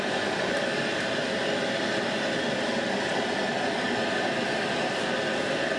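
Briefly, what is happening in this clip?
Steady roar of a commercial gas wok burner, with sizzling and bubbling as a metal ladle stirs vegetables and seafood in the wok for jjamppong.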